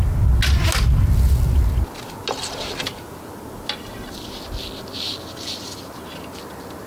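A loud low rumble with two sharp clicks, cutting off abruptly about one and a half seconds in. Then a quiet open-air background with a few faint clicks and soft rustles as an archer readies and draws a selfmade traditional bow.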